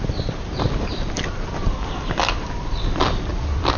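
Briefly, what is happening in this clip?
Close-miked chewing of a mouthful of som tam (shredded green papaya salad).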